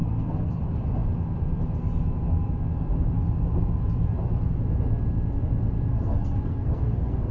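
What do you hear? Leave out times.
Interior running sound of a KiHa 54 twin-engine diesel railcar under way: a steady low diesel drone with wheel and rail noise.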